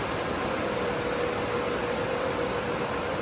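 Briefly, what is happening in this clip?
Automatic tunnel car wash equipment running: a steady rush of noise with a constant hum.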